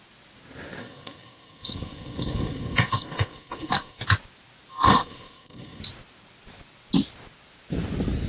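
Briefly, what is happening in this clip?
Computer mouse and keyboard clicks while someone searches the web.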